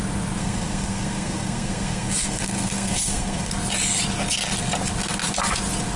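Soft rustling and brushing of a picture book's paper pages as it is handled, a handful of short scrapes in the second half over a faint steady room hum.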